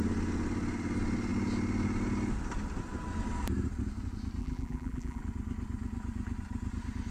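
Motorcycle engine running at low speed, dropping back about two seconds in as the throttle closes, then idling with an even, rapid pulse as the bike stands on gravel.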